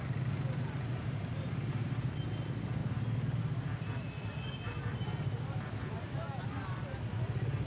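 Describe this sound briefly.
Slow street traffic of motor scooters and cars.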